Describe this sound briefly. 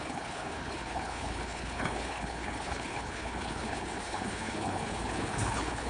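Heavy logging trucks loaded with logs rolling past on a rough dirt road, their diesel engines running low and steady, with occasional clanks and rattles from the chassis and load.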